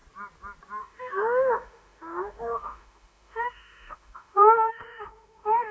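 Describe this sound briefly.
A dog yipping and whining excitedly in quick, high-pitched calls, with runs of rapid small yips between louder bursts of barking.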